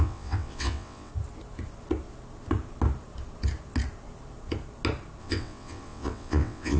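A metal spoon stirring oil-coated craft sand in a small clear bowl, clinking against the bowl in irregular taps about two a second.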